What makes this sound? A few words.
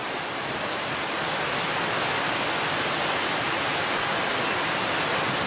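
rapids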